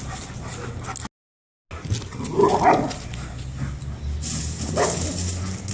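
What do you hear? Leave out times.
A Bernese mountain dog and a Briard playing rough, with short high-pitched dog cries.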